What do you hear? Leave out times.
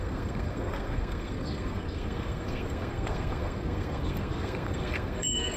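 Steady rushing noise of wind and tyres from a rental bicycle being ridden over brick paving, with a few light clicks.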